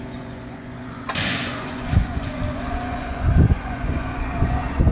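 Playground zip wire's trolley running along its steel cable, a wavering whine that starts about a second in, with wind buffeting the microphone in low thumps.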